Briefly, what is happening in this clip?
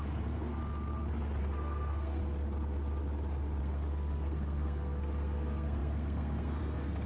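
Heavy diesel road-building machinery running, with a reversing alarm beeping in a steady rhythm for most of the first two-thirds.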